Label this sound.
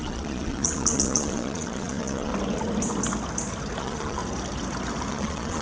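airplane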